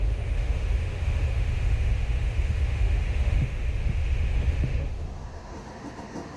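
Low rumble of a vehicle passing, swelling in at the start, holding for about five seconds and then fading away.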